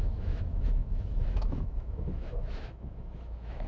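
Car cabin noise while driving on a wet road: a steady low rumble of engine and tyres with road hiss, and brief swishes now and then.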